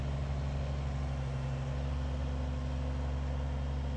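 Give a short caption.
Kubota BX23S compact tractor's three-cylinder diesel engine running steadily with a low, even hum, as the machine works the backhoe.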